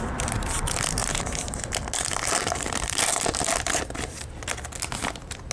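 Foil wrapper of a baseball card pack crinkling as it is picked up and torn open, a run of crackles loudest around the middle, tailing off to a few light ticks near the end.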